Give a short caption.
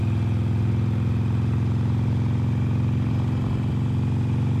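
2020 Harley-Davidson Forty-Eight's 1200 cc air-cooled V-twin running loud through Khrome Werks slip-on mufflers while riding.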